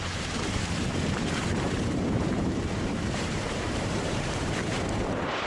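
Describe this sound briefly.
Wind buffeting a camera microphone held out of a moving car's open window, over the steady low hum of the car running along a wet dirt track.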